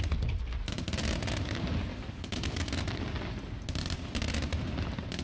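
Aerial fireworks shells bursting in rapid succession: many sharp bangs over a low rumble, with dense volleys about half a second in and again around three and a half seconds in.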